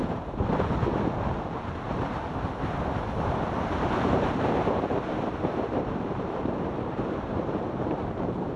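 Riding noise of a motorcycle at road speed, dominated by wind buffeting the microphone: a steady, dense rushing rumble.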